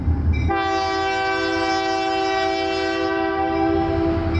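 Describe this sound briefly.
Union Pacific GP40N diesel locomotive approaching a grade crossing.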